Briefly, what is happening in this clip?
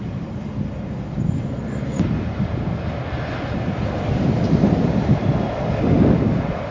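Wind buffeting the microphone in gusts, a low fluctuating rumble, over a faint steady hum of distant engines.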